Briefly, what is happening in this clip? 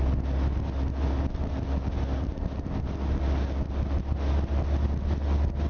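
Military jeep driving on a dirt road, heard at its hood: a steady low engine drone with many small rattles and knocks from the body, and wind buffeting the microphone.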